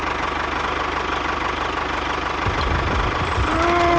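Tractor engine running steadily with a fast low chugging. A short pitched tone rises and falls near the end.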